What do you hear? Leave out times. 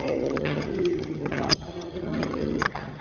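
Footsteps on metal spiral-staircase treads, many sharp taps and clanks as people walk down, over indistinct voices talking.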